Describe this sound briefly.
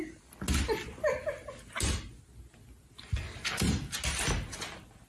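Kitten and large shepherd-type dog play-fighting on a wooden floor: scuffling with several loud, sharp thuds.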